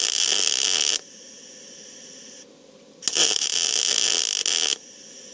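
MIG welder arc crackling while tacking a quarter-inch steel truck frame rail: two bursts of about a second and a half each that start and stop suddenly, with a faint steady hum between them.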